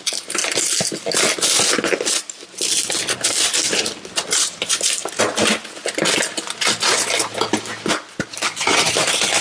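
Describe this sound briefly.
Plastic inner wrapper of a Weet-Bix cereal box being torn open and handled.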